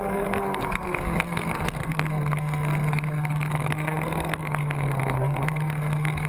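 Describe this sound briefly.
Racing kart engine at race speed, heard from on board the kart. Its pitch drops off for the corners and climbs again on the straights several times over.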